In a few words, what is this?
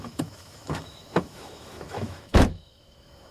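clicks and insects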